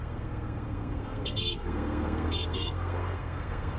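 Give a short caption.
Motorcycle with a modified exhaust running on the road, its engine note climbing as it accelerates and dropping back at each gear change.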